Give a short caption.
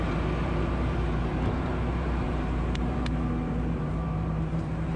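Claas Lexion 670 combine harvester running steadily: a constant engine and machinery hum.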